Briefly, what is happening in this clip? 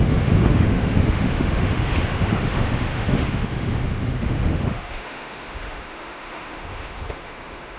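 Sea waves washing over a rocky breakwater.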